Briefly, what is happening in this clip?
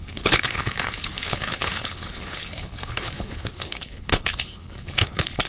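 A sun-dried chalk cylinder being squeezed and crushed by hand into lumps and powder: dense crunching with many sharp cracks and short pauses between squeezes.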